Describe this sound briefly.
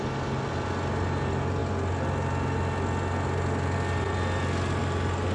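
Kubota ER470 combine harvester running steadily under load while cutting rice, a loud, even diesel drone with a strong low hum and no change in speed.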